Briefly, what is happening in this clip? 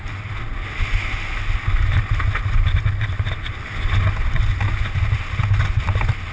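Wind buffeting a helmet or action camera's microphone at speed on a downhill mountain-bike run, with the tyres rolling over dirt and loose gravel. Scattered knocks and rattles come from the bike as it hits bumps.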